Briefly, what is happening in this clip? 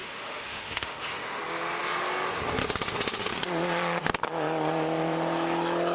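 Mitsubishi Lancer Evolution rally car at full throttle, passing close by, its engine note climbing steadily in pitch through the gears.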